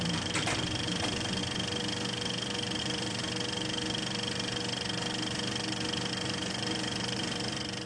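A small machine running steadily with a constant hum and whir, with a sharp click about half a second in and a fainter one shortly after.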